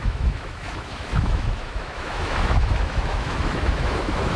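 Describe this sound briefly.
Choppy sea and the bow wave rushing and splashing along the hull of a sailing yacht moving fast under sail, with wind buffeting the microphone.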